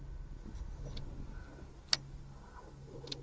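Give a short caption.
Handling of a spinning rod and reel while fishing a lure: a few scattered sharp ticks.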